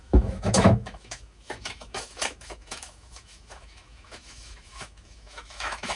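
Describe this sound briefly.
Irregular rustling, clicks and light knocks of clothes and objects being handled, loudest in a few short clusters.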